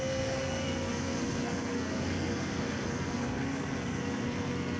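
Volvo EC210B LC hydraulic excavator's diesel engine running steadily close by, an even drone with a faint steady whine in it.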